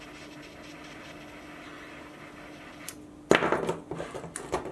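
Butane torch lighter's flame hissing steadily while it melts a frayed paracord end; the hiss cuts off about three seconds in. Just after, a quick run of sharp knocks and rattles as the lighter and tools are handled on the cutting mat.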